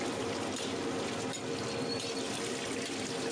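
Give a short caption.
Masala vadas deep-frying in a kadai of hot oil: a dense, steady sizzle with scattered crackles and pops, over a faint steady hum.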